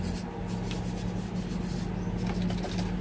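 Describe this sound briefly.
Hand scrubbing inside a degreased cast-iron LM7 5.3L V8 engine block: irregular rasping strokes of a brush on the metal, over a steady low hum.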